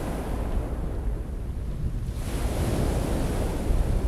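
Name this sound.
waves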